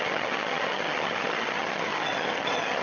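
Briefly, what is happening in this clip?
Steady hiss of rain falling on a flooded road.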